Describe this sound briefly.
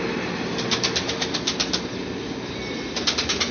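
Kirkukli pigeons' wings flapping in three short rapid bursts, over a steady hum of road traffic.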